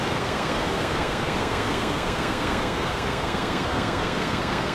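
Fast-flowing mountain river rushing over white-water rapids below the slope: a loud, steady, even rush of water.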